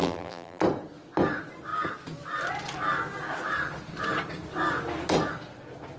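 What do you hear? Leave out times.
Heavy meat cleaver chopping goat meat on a wooden chopping block: about six sharp chops, irregularly spaced.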